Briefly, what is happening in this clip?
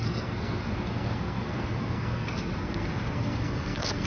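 Footsteps crunching and clicking on loose river stones over a steady low hum.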